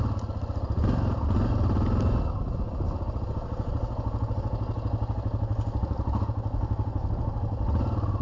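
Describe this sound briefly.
Yamaha XT 600's single-cylinder four-stroke engine running continuously as the motorcycle is ridden along a rough dirt trail, its pitch wavering with the throttle.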